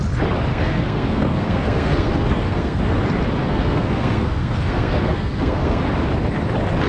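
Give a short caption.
Heavy wind buffeting on the on-board camera's microphone as a Santa Cruz Hightower LT downhill mountain bike runs fast over a dry dirt trail, with the rush of tyres on dirt and frequent knocks and rattles from the bike over bumps.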